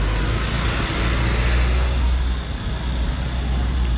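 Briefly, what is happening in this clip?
Road traffic passing close by: car and motorcycle engines and tyre noise over a steady low rumble.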